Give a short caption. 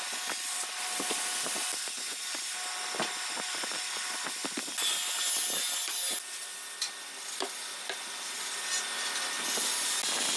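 Pencil scratching along wooden boards during marking out, with a steel ruler and square clicking and sliding on the wood, over a steady hum.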